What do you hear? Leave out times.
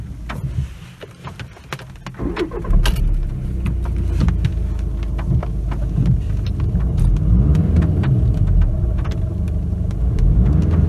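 Scattered knocks and thumps inside the car's cabin.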